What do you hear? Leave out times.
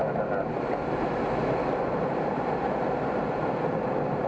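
Steady rush of air over the canopy of an SZD-50 Puchacz two-seat glider in flight, heard from inside the cockpit.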